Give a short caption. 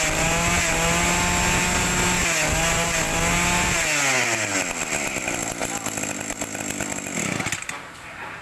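Kioritz 253 two-stroke brush cutter engine running, throttled by hand at the carburettor.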